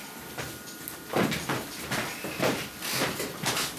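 A few loud, sharp thuds about a second apart, the loudest a little over a second in and again just past the middle, from the men leaving the stage.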